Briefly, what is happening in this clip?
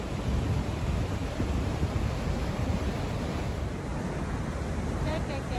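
Steady roar of Låtefossen, a large waterfall, close by: an even, unbroken rush of falling water.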